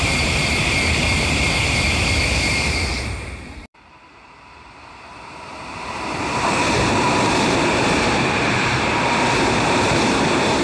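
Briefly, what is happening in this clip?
Train noise swells and is loud.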